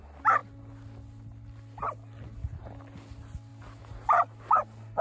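Young hanging tree cowdog barking at cattle: five short barks, one about half a second in, one around two seconds, then three in quick succession near the end.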